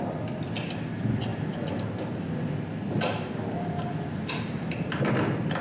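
A big spring-steel circlip being worked by hand into the groove of a motorcycle clutch's aluminium inner hub: a few light metal clicks and scrapes, with a sharper click a little over two and a half seconds in.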